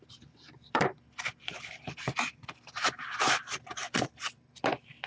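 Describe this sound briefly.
Hands opening a 2014-15 Upper Deck The Cup box: irregular scraping, crackling and tearing of the packaging, with sharp clicks, in bursts with short pauses.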